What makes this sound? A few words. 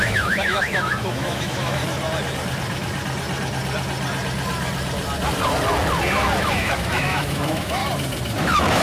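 car engine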